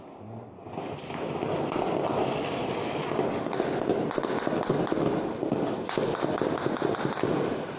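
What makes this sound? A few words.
gunfire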